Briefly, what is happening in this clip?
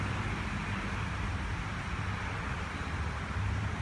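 A car engine idling steadily, a low even hum under a soft outdoor hiss.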